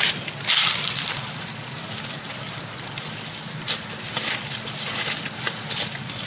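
Scattered crackling and crunching, with one louder crunch about half a second in and several short ones later.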